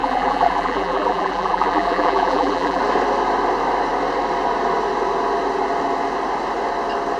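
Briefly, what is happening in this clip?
Heavy recovery trucks' diesel engines running steadily at idle.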